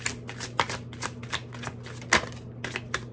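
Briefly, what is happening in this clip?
A deck of tarot cards being shuffled by hand.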